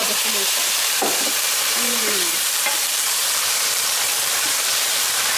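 White wine sizzling in a hot frying pan of toasted risotto rice and shallots, a steady loud hiss as the wine cooks off. The rice is stirred with a spatula as it sizzles.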